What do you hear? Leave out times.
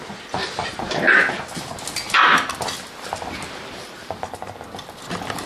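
Shiba Inu dogs barking in play.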